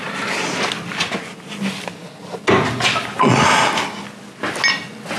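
Heavy lathe clutch and pulley drum being slid off its spindle and lifted away: metal scraping and knocking, with a louder scrape-and-knock about three and a half seconds in. A short metallic ring comes near the end.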